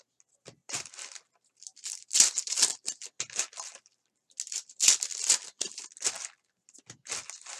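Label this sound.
foil wrapper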